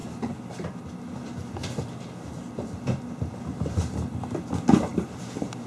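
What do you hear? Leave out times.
Kittens scampering and scuffling at play: scattered light taps and scrabbles of paws on a wooden floor and in a cardboard box.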